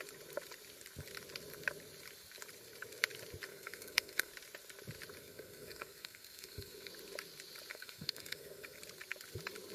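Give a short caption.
Underwater sound picked up by a camera in a waterproof housing on a coral reef.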